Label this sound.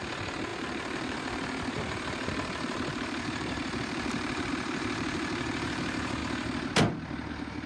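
diesel engine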